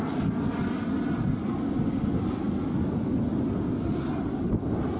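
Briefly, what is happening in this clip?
F-15 Eagle twin-turbofan jet fighter on landing approach with gear down, a loud steady jet rush.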